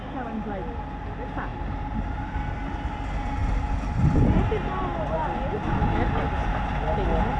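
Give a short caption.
Narrow-gauge train running into the station on the Ravenglass & Eskdale Railway. The running noise grows steadily louder as it comes alongside, with a steady high-pitched tone through it.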